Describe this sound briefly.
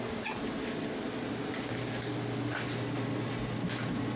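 Six-month-old calico kitten giving several very short, sharp mews scattered through.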